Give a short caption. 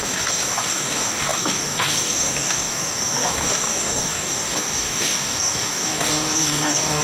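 Steady high-pitched insect chorus, a continuous trill, with scattered small splashes and drips from the water.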